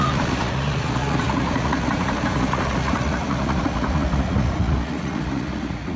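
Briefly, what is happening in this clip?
Caterpillar crawler bulldozer's diesel engine running under load while its reverse alarm beeps steadily.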